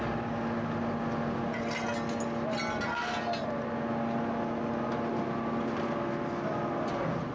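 Y81F-3150 hydraulic scrap metal baler running with a steady machine hum, while its heavy lid moves. From about two to three and a half seconds in comes a burst of crackling and crunching from the scrap metal.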